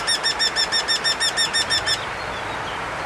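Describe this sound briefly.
Eurasian wryneck singing.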